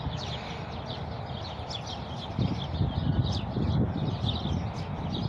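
Many small birds chirping rapidly and continuously as they settle to roost in palm trees, over a steady low rumble with some low thumps in the second half.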